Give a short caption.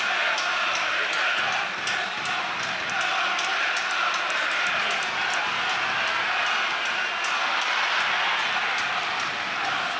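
Steady din of a football stadium crowd, a dense mix of many voices.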